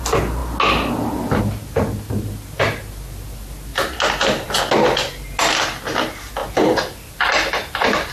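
Husqvarna T540i XP cordless chainsaw being handled on a wooden workbench, its plastic housing giving faint irregular clicks and knocks, thickest from about three and a half seconds in. The saw's motor is not running.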